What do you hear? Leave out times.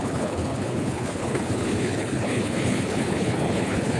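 Sea waves washing and breaking on a rocky shore, with some wind on the microphone.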